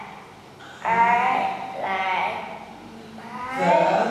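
Speech only: a child reading a story aloud haltingly, in short unclear phrases with pauses.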